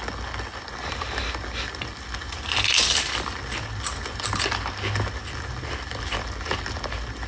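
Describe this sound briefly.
Large potato chips being bitten and chewed.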